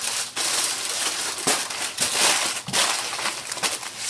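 Aluminium foil crinkling and crumpling as hands fold and press it around a pork shoulder: an uneven run of rustles and sharp crackles.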